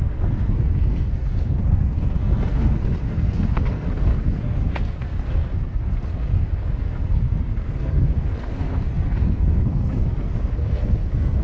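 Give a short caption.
Wind buffeting an action camera's microphone as a mountain bike rolls fast down a loose, rocky dirt trail, with scattered ticks and knocks from the tyres on stones and the bike rattling.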